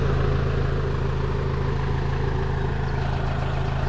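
New Holland 4040F vineyard tractor's diesel engine idling at a steady, unchanging speed.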